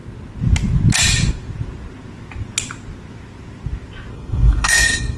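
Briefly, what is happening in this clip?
Plastic and metal clicks and clacks of an ORIA combination key lock box being opened and shut as the shackle and front cover are pulled from the body and pushed back on. Six or so separate clacks.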